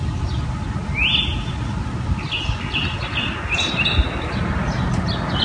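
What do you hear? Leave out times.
Small birds chirping throughout, short quick notes repeated in runs, over a steady low outdoor rumble.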